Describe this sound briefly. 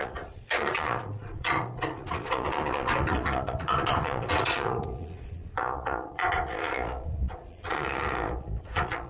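Irregular knocking and clanking of hand tools and roll-bar parts being handled and bolted up.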